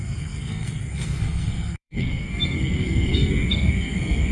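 Night insect chorus, crickets trilling steadily at several high pitches, over a low rumble. The sound drops out completely for a moment about two seconds in.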